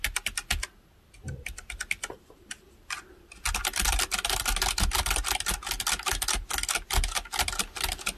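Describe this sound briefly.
Keychron K3 low-profile mechanical keyboard with optical red linear switches being typed on, in bursts of rapid key clacks with short quiet pauses between.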